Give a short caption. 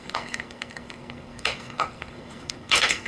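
Light, scattered plastic clicks and snaps of a Samsung Galaxy S4's snap-on back cover being pried off and the phone handled.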